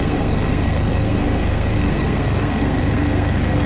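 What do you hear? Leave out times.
Steady engine and airframe drone of the aircraft carrying the camera, heard from on board, with thin steady whines above it.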